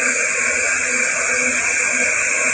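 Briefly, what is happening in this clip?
Steady, even background hiss with no distinct events.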